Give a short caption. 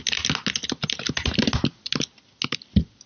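Fast typing on a computer keyboard: a dense run of key clicks.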